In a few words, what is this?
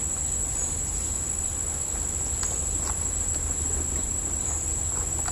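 insect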